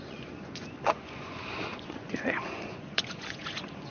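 A few light clicks and taps from a small fish being worked off a metal spoon lure by hand, over a steady low hiss of wind and water.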